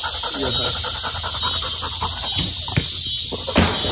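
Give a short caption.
Recurve bows shot at aerial targets.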